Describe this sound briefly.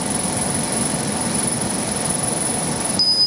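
CO2 galvo laser marking machine running as it perforates paper: a steady rushing machine noise with a thin, high-pitched whine.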